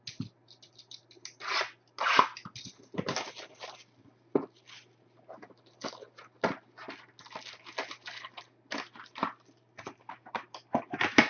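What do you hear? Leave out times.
Foil-wrapped basketball card packs crinkling and crackling as they are handled, pulled from their hobby box and stacked, in irregular rustles and crackles.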